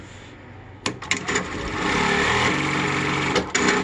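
JUKI DDL-9000C industrial lockstitch sewing machine starting after a sharp click and sewing steadily for about three seconds. Its pitch drops partway through as the multi-layer sensor slows it for the thicker folded fabric. A few sharp clicks come near the end as it stops.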